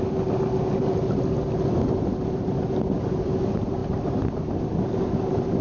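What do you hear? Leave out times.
Lake water rushing and slapping along the side of a wooden boat's hull, with a steady hum underneath and a few light ticks.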